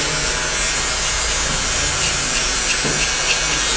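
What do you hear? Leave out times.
Electric hair clipper running with a steady buzz, taken down to zero on the sides for a skin fade.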